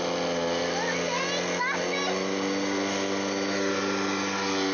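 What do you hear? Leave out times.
A canister vacuum cleaner running with a steady, even hum.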